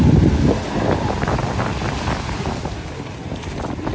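Wind buffeting the microphone, a low rumble loudest about half a second in, over the distant drone of racing jet skis out on the water.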